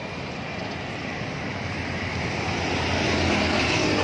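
A road vehicle going by, its noise growing steadily louder as it approaches.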